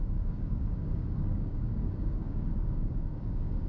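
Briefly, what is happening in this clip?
In-cabin driving noise of a 2021 Perodua Ativa's 1.0-litre turbocharged three-cylinder: a steady low rumble of engine and road noise while cruising.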